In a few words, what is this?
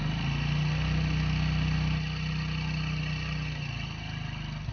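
motorcycle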